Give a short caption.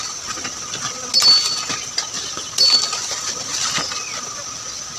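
Machete blade striking wood in sharp chopping knocks, each with a brief metallic ring.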